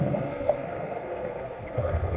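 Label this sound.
welding arc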